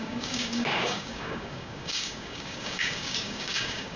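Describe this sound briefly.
Handling noises while Christmas lights are strung on an artificial tree.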